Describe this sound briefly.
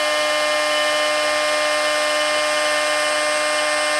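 Bench milling machine's end mill cutting aluminium in a CNC pass, a steady pitched whine with several tones held level.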